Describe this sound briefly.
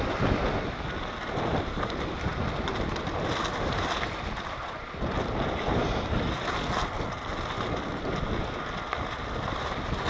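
Wind buffeting the microphone of a camera on a moving bicycle, with the knobbly tyres rolling and crunching over shingle and shells, giving many short irregular knocks.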